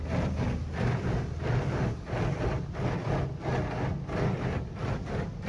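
Touchless car wash spraying lava wax foam onto the car, heard from inside the cabin: a steady rush of liquid hitting the windshield and body that pulses about every two-thirds of a second, over a low hum.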